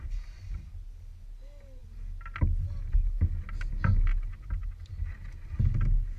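Dull thumps and knocks against the plastic hull of a Native Ultimate 12 kayak as a big snook is handled in the angler's lap. A handful of sharp knocks and heavier thumps come in the second half.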